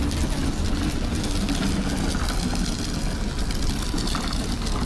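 A vehicle engine running, with a steady low rumble and a faint hum.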